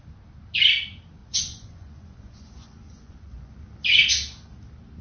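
A long-haired Turkish Angora cat licking its fur close by: three short lick sounds, about a second in, again half a second later, and a longer, loudest one about four seconds in.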